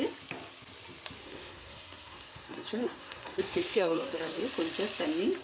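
Wooden spatula stirring and scraping mashed potato in a non-stick frying pan, with the food sizzling in hot oil and small scrapes and clicks throughout.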